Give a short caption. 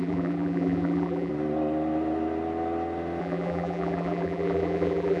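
First-generation MINI Cooper's four-cylinder engine heard from inside the cabin, pulling steadily under full throttle with its note rising slowly.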